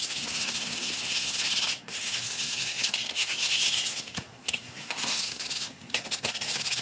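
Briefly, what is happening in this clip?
Coarse sandpaper rubbed by hand along a hickory hatchet handle, scratching off the factory coating down to bare wood.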